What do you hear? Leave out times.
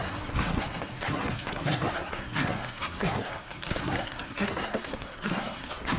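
Two-person marathon racing canoe being paddled hard.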